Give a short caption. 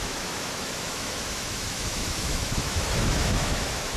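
Stray cats meowing several times, short rising-and-falling calls, with a few fainter ones in between. Under them is a steady rush of typhoon wind and rain, with gusts rumbling on the microphone.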